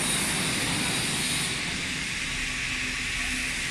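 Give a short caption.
Steady machine hum and hiss of a factory workshop hall.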